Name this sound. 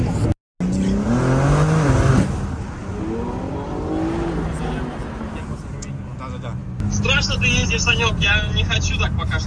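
car engine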